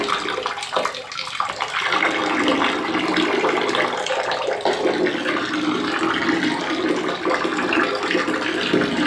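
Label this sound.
running water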